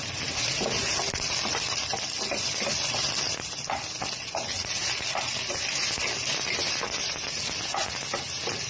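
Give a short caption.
Chopped red onion and garlic sizzling in hot oil in a pot, the sizzle starting sharply as the onion goes in. Frequent clicks and scrapes of a wooden spatula stirring against the pot run through it.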